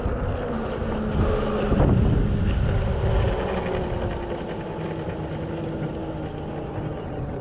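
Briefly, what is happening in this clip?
Mototec 600 W electric skateboard's motor whining as it rides.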